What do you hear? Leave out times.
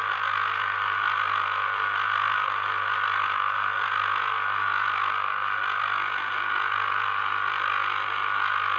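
Electric citrus juicer running: its motor spins the reamer cone as a citrus half is pressed down on it, giving a steady whirr over a low hum.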